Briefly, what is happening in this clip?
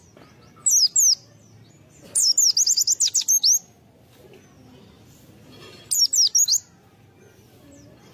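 A white-eye (pleci) singing.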